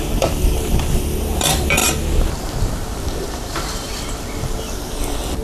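Metal spatula and perforated metal skimmer clinking and scraping against a metal wok as fried tempeh is lifted out, with a few sharp clinks, the loudest pair about one and a half seconds in. Quieter handling follows as the pieces are tipped onto a plate.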